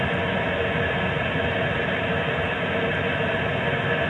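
Steady radio static from a receiver: an even hiss with a faint underlying hum.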